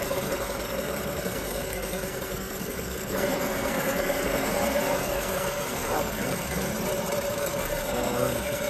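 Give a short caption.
Rebuilt Paragon PV32R marine transmission spinning on a dyno test stand with a steady mechanical whine.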